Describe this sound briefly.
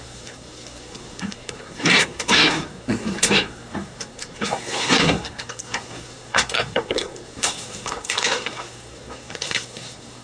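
Eating at a table: irregular soft clicks and brief clatter of utensils against bowls, with chewing, over a faint steady low hum.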